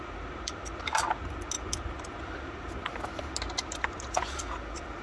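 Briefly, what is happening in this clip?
Small metal clicks and clinks from handling an antique percussion pistol's lock with locking pliers clamped to it, scattered through.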